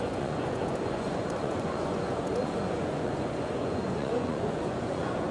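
Steady noise of a huge crowd of pilgrims, countless voices blending into one continuous sound with no single voice standing out.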